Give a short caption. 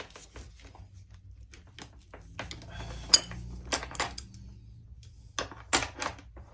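Steel spanners clinking and clicking against flare nuts on copper air-conditioner pipes as the nuts are tightened. The sharp metallic clicks come irregularly.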